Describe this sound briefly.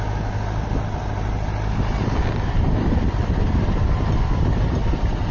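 Mahindra 605 DI diesel tractor engine running steadily under load while towing a fishing boat over sand by rope.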